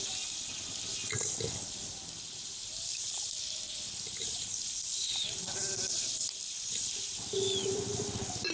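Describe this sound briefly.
Handling sounds of tea being made by hand: sharp clinks and knocks of a glass teapot, its lid and a knife on a wooden board.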